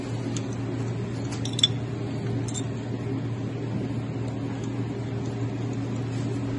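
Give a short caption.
A steady low hum, like a workshop machine or electrical hum, runs throughout.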